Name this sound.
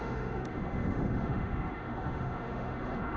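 siren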